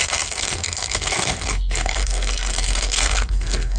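Packaging crinkling and rustling as it is handled, in quick irregular crackles, with a brief pause a little under halfway through.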